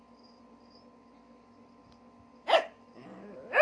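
Small dog barking in play: two sharp barks about a second apart near the end, with a lower, longer sound between them.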